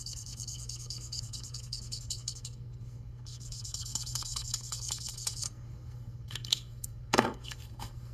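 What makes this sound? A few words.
marker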